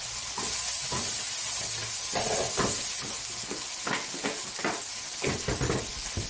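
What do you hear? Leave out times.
Diced aubergine, onion and garlic frying in oil in a non-stick pan, sizzling steadily, with a spatula scraping and tapping against the pan now and then.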